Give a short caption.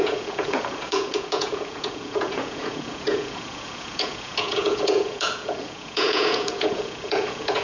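Hand tools clicking and tapping against the metal gearbox of a DeWalt 735 planer as its socket head screws are loosened: a string of irregular ticks and clinks.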